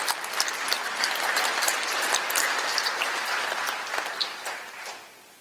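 Audience applauding, dying away about four and a half seconds in.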